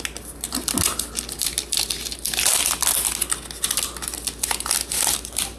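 Foil Pokémon trading-card booster pack crinkling and tearing open in the hands: a run of sharp, papery crackles, loudest about halfway through, that stops about five and a half seconds in.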